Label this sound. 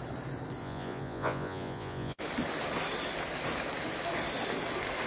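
insects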